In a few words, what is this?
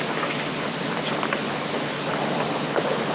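card pack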